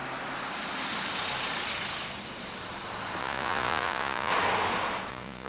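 Road traffic noise that swells to its loudest about four to five seconds in, then fades.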